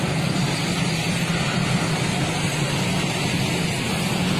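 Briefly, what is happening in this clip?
Indian Railways covered freight wagons rolling past close by: a steady, loud rumble of steel wheels on rail with no pauses.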